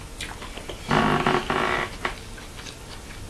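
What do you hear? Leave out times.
Close-miked biting and chewing of a juicy rice-stuffed tomato: wet mouth sounds and small clicks.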